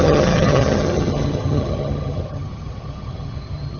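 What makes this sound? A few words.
diesel engine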